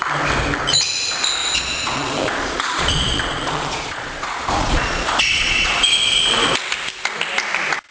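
Table tennis rally: the celluloid ball clicking off the bats and the table in quick exchanges, with high squeaks of shoes on the hall floor twice as the players move.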